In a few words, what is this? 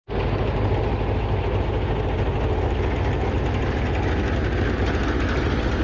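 rice thresher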